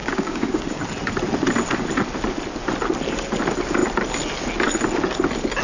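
Team of draft horses walking through wet snow, their hooves striking in an uneven run of steps several times a second.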